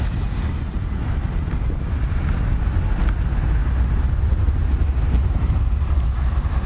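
Wind buffeting the microphone of a camera carried on a moving bicycle: a steady, loud low rumble.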